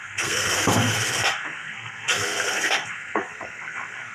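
Industrial sewing machine running in two short bursts of about a second each, starting and stopping abruptly, with a few clicks between.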